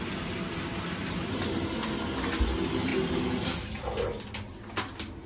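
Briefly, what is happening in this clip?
A run of sharp clicks.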